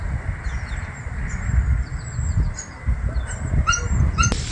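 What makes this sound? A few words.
birds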